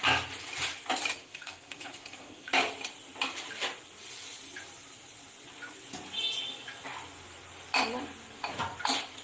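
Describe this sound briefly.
Aluminium pressure cooker being closed: a series of sharp metal clinks and knocks as the steel spoon and the lid are handled, the lid fitted and the handles locked together.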